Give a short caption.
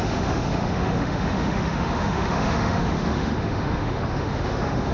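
Go-kart engine at close range on the kart itself, running hard around a circuit, its pitch falling and climbing back as the throttle comes off and on through the corners.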